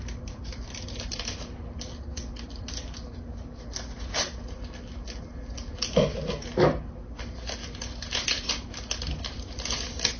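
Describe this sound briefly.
Pokémon trading cards and booster-pack wrappers being handled: faint, irregular short scraping and sliding strokes with scattered clicks and some tearing.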